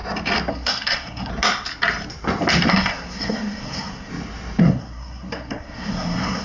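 A wooden dinghy rudder blade being handled and swung on its bolt pivot in the wooden rudder head: scattered knocks of wood on wood and small clicks of the metal pin and washers, with one louder knock about four and a half seconds in.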